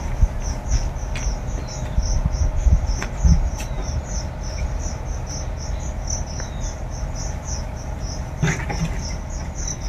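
Cricket chirping steadily, a high-pitched pulse repeating about three times a second, over a low rumble, with a few light clicks in the last few seconds.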